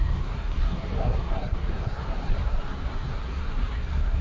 新吉里竹圍子社區, Huwei Township - in the Park
Firecrackers and fireworks, Matsu Pilgrimage Procession